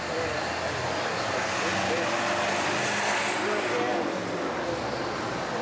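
Background voices of people talking over a steady rushing noise, a little louder in the middle.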